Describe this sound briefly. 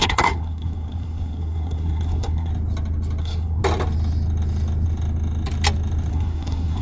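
Clinks, rattles and knocks of containers and small kitchen items being picked up and moved about on a shelf, scattered irregularly, over a steady low hum.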